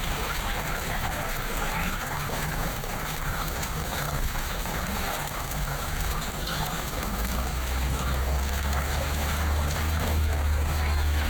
takasaki, kaminakai, rice field
watering of a rice field in the early morning. the water flows from a small channel that runs aside to the street into the field
international ciy scapes - topographic field recordings
22 July